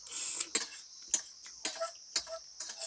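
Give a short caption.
Mukbang eating sounds.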